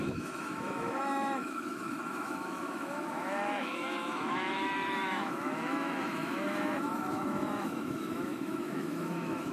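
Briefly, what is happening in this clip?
Calves bawling again and again, many calls overlapping, as they are roped and held down for branding.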